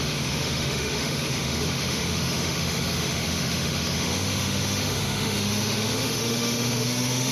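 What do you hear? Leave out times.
Pulling tractor's engine running steadily while hooked to the sled, smoke pouring from its stack.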